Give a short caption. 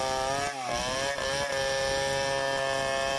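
Large Stihl chainsaw ripping lengthwise through a mahogany log in freehand milling, running at high revs under load.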